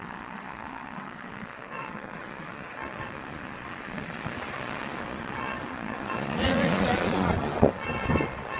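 Road traffic passing close by on the road into the underpass, one vehicle going by loudest about six and a half to seven and a half seconds in. Short runs of high-pitched tones sound now and then over the traffic.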